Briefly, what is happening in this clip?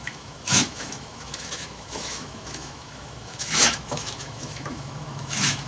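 Plastic air-filter parts of a concrete saw being handled and pressed into place: four or five separate sharp clicks and knocks.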